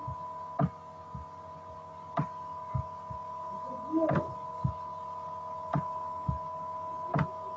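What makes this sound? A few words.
computer mouse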